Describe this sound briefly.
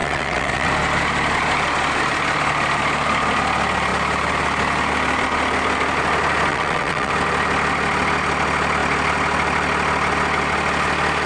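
First-generation Dodge Ram's 12-valve Cummins 5.9 L inline-six diesel idling steadily, cold, just after starting from sitting for several days.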